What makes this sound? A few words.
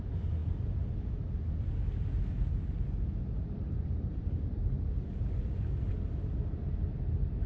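wind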